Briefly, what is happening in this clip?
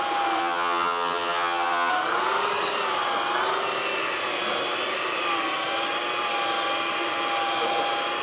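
Electric sander running on a black walnut beam with a steady high whine.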